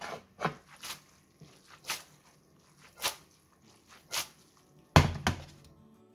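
A frying pan of spaghetti being shaken and tossed on a stovetop, knocking about once a second. Two loud knocks come close together about five seconds in as the pan comes down on the hob.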